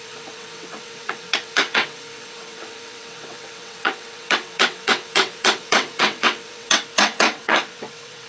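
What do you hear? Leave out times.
Wooden mallet knocking glued tenons home into mortises in a pine frame: sharp wooden knocks in quick bursts of about three to ten blows, with short pauses between bursts.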